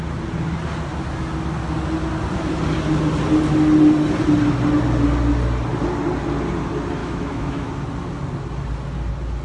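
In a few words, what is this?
vehicle engine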